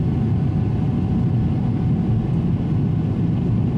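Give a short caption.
Boeing 777-300ER cabin noise during the climb after takeoff.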